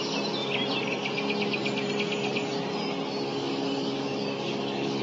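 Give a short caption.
Dawn chorus: many songbirds singing at once, with overlapping trills and chirps, over a faint steady hum.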